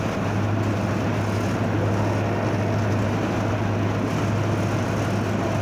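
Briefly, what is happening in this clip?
Diesel locomotive running along the line, heard from inside its cab: a steady engine hum under an even running noise, unchanging throughout.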